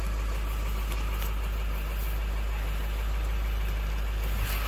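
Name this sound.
truck engine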